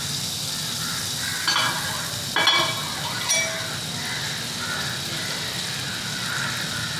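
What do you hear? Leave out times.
Butter melting and foaming in a hot nonstick frying pan, sizzling steadily. A few short, sharp, louder sounds cut in over it in groups of two or three.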